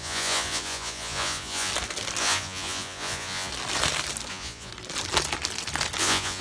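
Crinkling and rustling of a deflated balloon and its packaging being unfolded and handled, in a run of irregular crackles.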